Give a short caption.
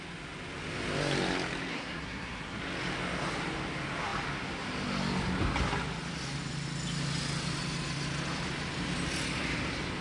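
Car cabin noise while driving: a steady rumble of road and engine with a low hum that shifts in pitch, and a few sharp knocks.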